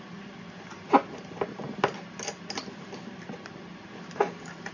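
Light metallic clicks and clinks, about seven separate knocks spread unevenly, as a spanner works the lock nuts and the cast parts of a Porsche 924 Turbo wastegate are fitted back together. A faint steady low hum sits underneath.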